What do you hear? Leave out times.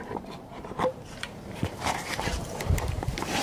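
Handling noise: scattered light clicks, taps and rubbing.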